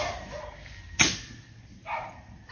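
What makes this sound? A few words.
dog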